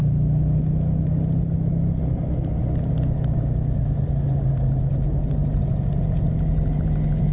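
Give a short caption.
Rewaco trike's engine running steadily under way.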